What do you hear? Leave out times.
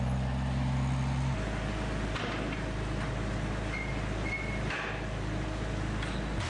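Avant compact articulated loader's engine running steadily.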